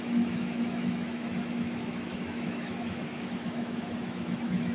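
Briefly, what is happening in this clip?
Metro train standing at the platform, its onboard electrical equipment humming steadily with faint high whines.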